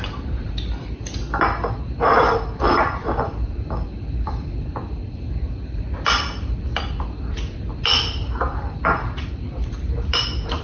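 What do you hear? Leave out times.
Tableware clinking and knocking: a spoon or utensils against a bowl or plate, in scattered short strikes with a handful of louder ones spread through.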